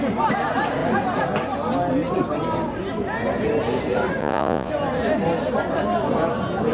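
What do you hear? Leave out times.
Several people talking over one another in an indistinct babble of voices, with no single voice clear.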